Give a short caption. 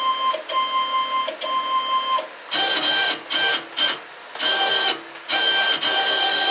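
Stepper motors of a 3040 desktop CNC router driving its axes in an air run with no cutter: a steady whine of several tones that changes pitch with each move.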